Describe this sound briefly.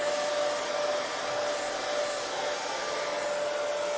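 Hair dryer running continuously: a steady rush of air with a constant whine.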